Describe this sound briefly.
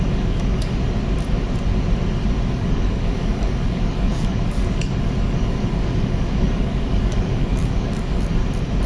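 Steady machinery drone with a low hum, over which small metal parts and hand tools give scattered light clinks as a vacuum pump is worked on.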